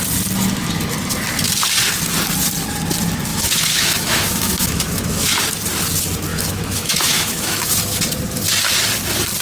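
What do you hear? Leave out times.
Wet sand-cement lumps crumbled by hand into a basin of water: gritty crunching and crackling with wet splashing as the crumbs drop in, coming in uneven rushes.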